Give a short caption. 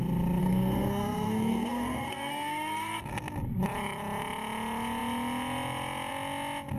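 Exhaust of a 12-valve VR6 engine in a Mk4 VW Golf, through a 2.5-inch exhaust with no resonator and an OBX header, heard at the tailpipes while driving. The revs climb and drop back several times.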